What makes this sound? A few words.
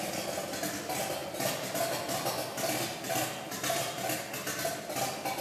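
tractor engine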